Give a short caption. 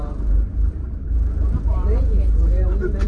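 Steady low rumble of a double-decker bus's engine and road noise heard from the top deck.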